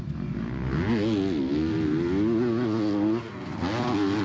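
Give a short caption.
Four-stroke motocross bike engines revving hard on a dirt track, the pitch climbing and falling with the throttle, with several brief drops where the rider backs off.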